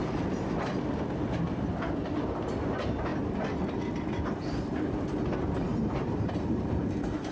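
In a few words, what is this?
diesel train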